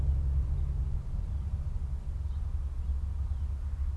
Burland Croft Trail, Trondra, Shetland Islands, UK - Gate, lamb and field
This is a recording featuring a very tame lamb and a creaky gate, heard at Burland Croft Trail; an amazing place run by Tommy and Mary Isbister. Tommy and Mary have been in Trondra since 1976, working and developing their crofts in a traditional way. Their main aim is to maintain native Shetland breeds of animals, poultry and crops, and to work with these animals and the environment in the tried-and-tested ways that sustained countless generations of Shetlanders in the past. The Burland Croft Trail is open all summer, and Mary and Tommy were incredibly helpful when I visited them, showing me around and introducing me to all their animals and also showing me some of the amazing knitwear produced by both Mary, Tommy and Mary's mothers, and their daughter, showing three generations of knitting and textile skill within one family. Tommy and Mary send their wool off to Jamieson & Smith to be scoured and spun, so it was beautiful to see the wool growing on the sheeps' backs.